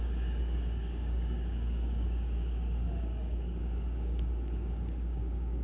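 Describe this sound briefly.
Hankyu commuter train heard from inside the car as it rolls along the platform: a steady low running rumble, with faint whines slowly falling in pitch as the train slows.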